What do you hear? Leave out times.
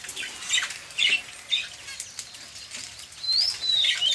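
Aviary cage birds, budgerigars and finches, chirping in runs of short, high, falling calls, with now and then a brief wing flutter.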